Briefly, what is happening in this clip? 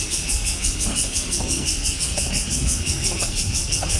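Cicadas in the trees make a steady, high buzzing chorus that pulses rapidly and evenly.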